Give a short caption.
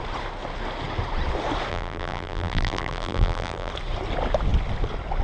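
Wind buffeting the microphone over choppy sea, with water splashing and lapping close by.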